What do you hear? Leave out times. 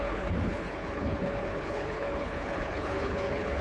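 Buenos Aires Subte Line E subway train running: a steady rumble with a constant whine.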